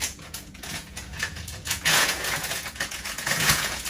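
Handling noise from clinical supplies and instruments: a run of small clicks and crinkly rustles, loudest about two seconds in and again near the end.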